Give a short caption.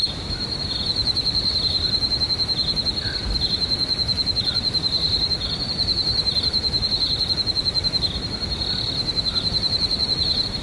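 Crickets chirping in a steady, fast-pulsing chorus.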